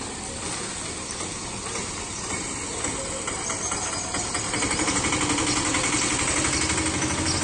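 An engine running with a rapid, regular beat, growing louder about four and a half seconds in.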